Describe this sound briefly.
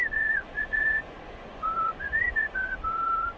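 A person whistling a tune in short phrases of gliding, pure notes.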